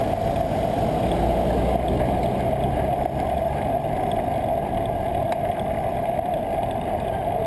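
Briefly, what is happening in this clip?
Steady rushing wind and rolling noise on a bicycle-mounted camera's microphone while riding in city traffic, with the low rumble of nearby car engines rising now and then.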